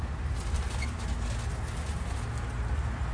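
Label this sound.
dove wings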